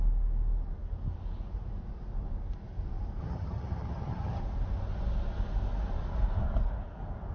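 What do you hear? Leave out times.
Car driving on a wet road in the rain, heard from inside the cabin.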